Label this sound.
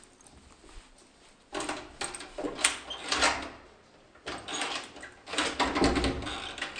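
keys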